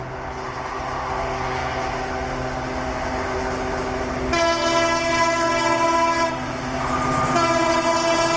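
An Indian Railways diesel locomotive hauling an express approaches, its engine drone growing louder, and sounds its horn twice: one long blast starting about halfway through and a second one near the end that is still going when the clip ends.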